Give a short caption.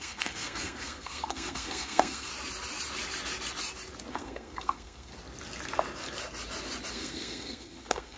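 Scouring sponge scrubbing brass blowtorch parts in soapy water: a rubbing, rasping sound in spells.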